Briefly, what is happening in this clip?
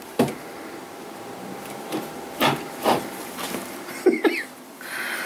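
Knocks and scraping from a wooden chest drawer with a cat moving about inside it.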